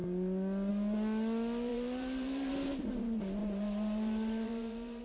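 Car engine accelerating, its pitch climbing steadily for about three seconds, then dropping sharply as at a gear change and holding nearly level. It fades in at the start and out near the end.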